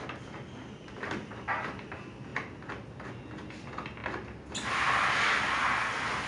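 Light clicks and scrapes of a screwdriver working a corner screw of a ceiling cassette air-conditioner panel. About four and a half seconds in, a loud steady hiss starts suddenly and continues.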